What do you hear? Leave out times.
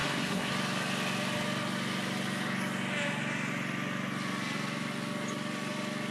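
Small gasoline engine on a walk-behind shed-moving dolly running steadily as the dolly is driven.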